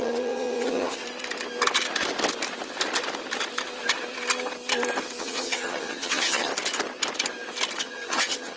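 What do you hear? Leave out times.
Mini excavator running while its bucket digs out soil and roots around a tree stump.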